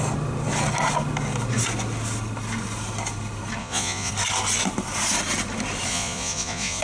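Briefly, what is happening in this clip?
Plastic casing of an AVM FRITZ!Box Fon WLAN 7170 router being handled on a wooden desk: irregular sharp knocks and taps with rubbing between them as it is turned over and set down.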